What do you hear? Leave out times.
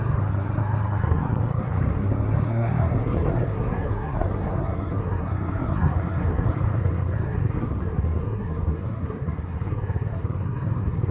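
Triumph Rocket 3 Classic's three-cylinder engine running steadily at low riding speed, heard from on the bike, with wind and road noise.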